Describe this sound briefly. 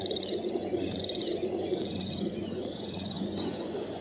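Frogs calling in a steady trilling chorus.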